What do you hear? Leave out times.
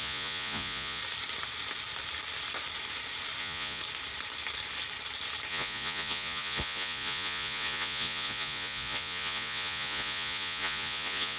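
A few light clicks.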